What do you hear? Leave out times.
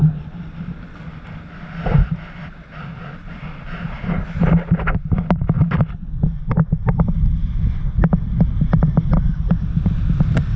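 Rushing water and wind on the microphone of a camera riding down a fiberglass water slide on an inner tube, with frequent sharp knocks as the tube bumps along the slide.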